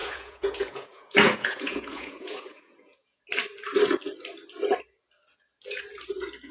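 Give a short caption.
Splashing water from a running tap onto the face over a sink, with dripping, in uneven bursts separated by short pauses.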